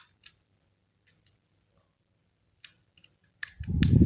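Small plastic button clicks, a few in quick succession and then another cluster, as the buttons of an Eachine RD200 FPV watch monitor are pressed to move through its menu. A louder, muffled low rumble of handling comes about three and a half seconds in.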